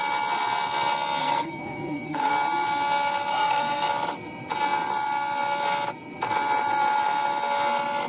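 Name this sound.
wood lathe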